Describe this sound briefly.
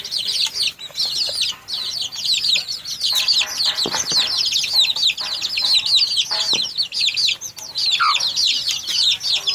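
Chicks peeping continuously in short high chirps, with a hen clucking, and sharp taps of beaks pecking grain from a coconut-shell bowl.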